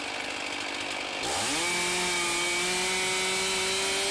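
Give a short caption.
Petrol chainsaw cutting a notch into a heavy timber beam, the engine pitch sagging and recovering as the chain bites.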